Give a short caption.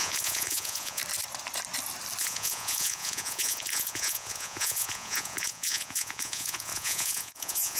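A steel knife blade scraping and shaving dry white-birch bark against a wooden stump: a fast run of short rasping strokes.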